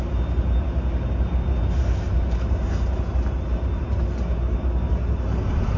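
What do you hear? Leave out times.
Cabin noise of a London double-decker bus heard from the upper deck.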